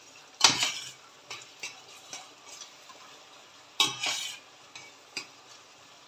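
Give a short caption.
Metal spoon scraping and clinking against a stainless steel pan as chopped tomato is stirred into sautéed onions, about a dozen short strokes in irregular groups.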